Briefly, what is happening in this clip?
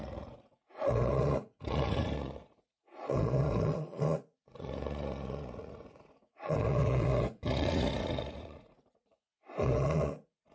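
Reconstructed mating call of an American cave lion: a series of about a dozen deep, lion-like roars separated by short gaps. Loud, short roars alternate with longer ones that fade out, and each starts and stops abruptly.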